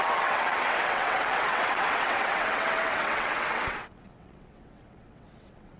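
Tennis crowd applauding after a point. The applause cuts off abruptly about four seconds in, leaving only faint, hushed crowd background.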